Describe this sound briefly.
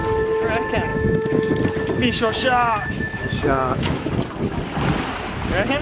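Wind buffeting the microphone and water noise on a boat at sea.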